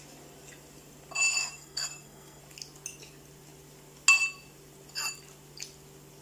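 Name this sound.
spoon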